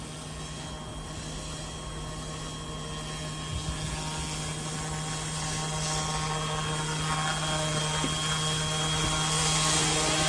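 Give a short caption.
Eachine E186 RC helicopter running under electric power.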